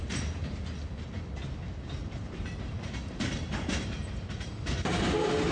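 Freight cars rolling past at low speed, a steady low rumble with the wheels clicking over rail joints, some clicks in pairs. About five seconds in the sound jumps suddenly to a louder, closer passing freight train.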